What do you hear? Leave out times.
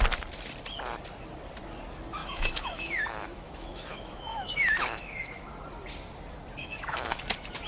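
Male satin bowerbird calling in courtship display: a few short downward-sliding whistles with scattered clicks.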